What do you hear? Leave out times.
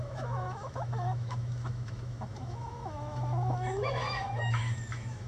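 Backyard chickens clucking and calling.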